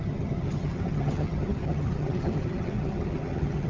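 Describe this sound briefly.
A 1993 MAN NL 202 city bus's diesel engine and Renk automatic gearbox running while the bus drives, recorded on board: a heavy, continuous low rumble with a steady whine on top.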